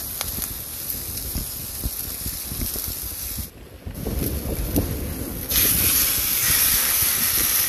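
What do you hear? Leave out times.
Onion pieces sizzling gently in a frying pan over a campfire.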